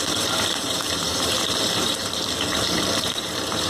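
Chopped garlic and curry leaves sizzling in hot oil in a kadai: a steady hiss with many small pops.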